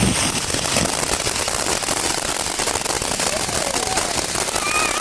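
Ground fountain firework spraying sparks, giving a steady, dense crackling hiss.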